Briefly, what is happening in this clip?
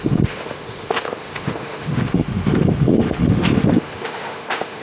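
Footsteps crunching along a forest trail of leaf litter.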